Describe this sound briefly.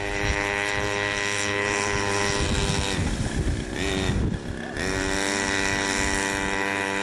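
Small pocket-bike engine driving an RC speedboat through its gear drive, running at a steady high rev.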